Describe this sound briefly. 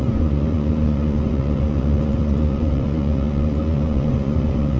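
Airliner's turbofan engines at climb power, heard from inside the cabin.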